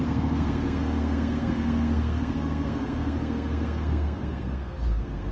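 Diesel engines of a Class 185 diesel multiple unit working under power as the train pulls away, the rumble fading as it draws off. A short low thump about four and a half seconds in.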